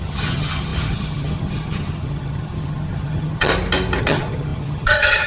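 Kitchen clatter while a meal of oats is prepared: a few sharp clinks of dishes and utensils, then a short scraping, rattling burst near the end, over a steady low hum.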